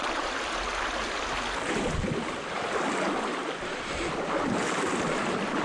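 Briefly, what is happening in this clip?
Shallow freestone stream running over rocks: a steady rush of water.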